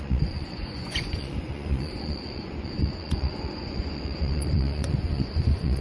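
Crickets trilling steadily in a high thin tone, over low, uneven rumbling.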